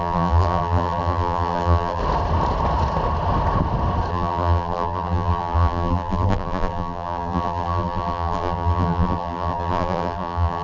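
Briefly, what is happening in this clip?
Wind noise buffeting the microphone of a camera on a road bicycle riding in a racing bunch: a steady rush with a strong low rumble.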